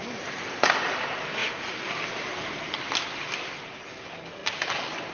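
Ice hockey game sounds in a rink: skate blades scraping the ice under a steady wash of arena noise, with several sharp knocks of stick and puck, the loudest about half a second in.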